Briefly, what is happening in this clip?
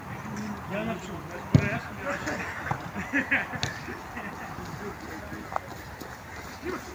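Distant shouts of footballers calling to each other across the pitch, coming in short bursts, with a few sharp knocks of the ball being kicked.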